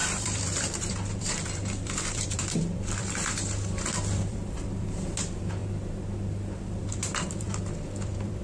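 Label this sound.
dried chillies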